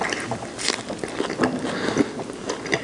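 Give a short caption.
Close-miked chewing of a roast duck wrap, a thin pancake rolled around duck and scallion shreds, with irregular wet clicks and crackles as it is bitten and chewed.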